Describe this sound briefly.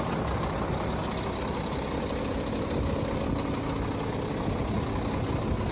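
Turbocharged diesel engine of a Mack refuse truck idling steadily, heard close up at the open engine bay.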